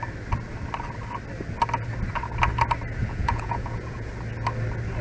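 Light, irregular clicking and ticking of a firefighter's gear and footsteps as he walks on pavement, over a steady low hum.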